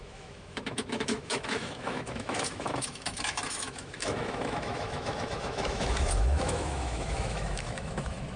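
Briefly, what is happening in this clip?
Clicks and rattles of a seatbelt buckle and keys.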